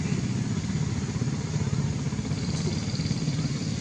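A small engine running steadily with a rapid low pulsing, like a motorbike idling.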